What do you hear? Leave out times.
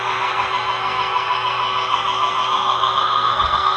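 Engine sound of a sound-equipped model locomotive, running steadily through its small speaker with a fine, even throb.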